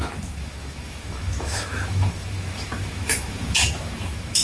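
A few light, scattered clicks and ticks of eating and of handling the buns, cup and metal tray, over a faint low hum.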